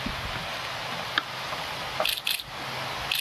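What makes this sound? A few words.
ambient noise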